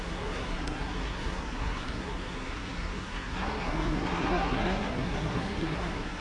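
Steady low rumble and hiss of an underground pedestrian passageway's ambience, with a brief pitched sound that bends up and down about three and a half seconds in.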